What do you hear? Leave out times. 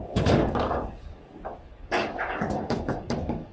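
Foosball play: sharp knocks and clacks as the ball strikes the plastic players and the table walls and the rods are worked.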